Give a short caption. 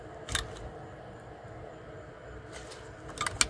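A few short, sharp mechanical clicks from the slide lever and micro switches of a restored 1967–68 Cadillac in-dash climate controller being switched.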